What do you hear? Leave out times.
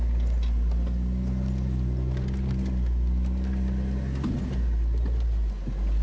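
Jeep engine running at low trail speed, heard from inside the cab, its pitch rising and falling with the throttle, with scattered knocks and rattles from the body over rough ground.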